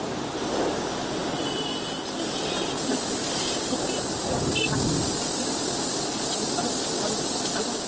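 Tap water running steadily into a wash basin while a child's mouth and face are rinsed, with a dull bump about five seconds in.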